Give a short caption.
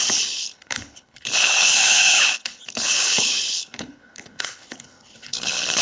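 Black+Decker cordless drill with a small twist bit boring holes through the bottom of a thin clear plastic container.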